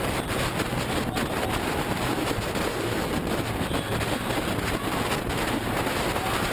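Wind rushing steadily over the microphone of a camera on a moving motorcycle, with the motorcycle's engine and road noise beneath it.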